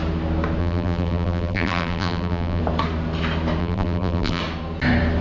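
Metal ladle scraping and clinking against a large steel pot of rice as pulao is scooped out, several separate scrapes about a second apart, over a steady low hum.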